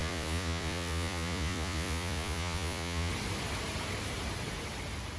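Steady rush and splash of water from a lit water-wall feature, fading out near the end.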